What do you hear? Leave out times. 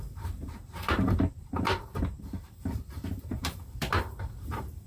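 Screwdriver working against a plastic roof vent fan housing and ceiling panel.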